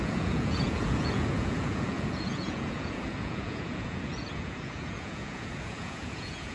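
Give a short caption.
Low surf breaking and washing up a sandy beach.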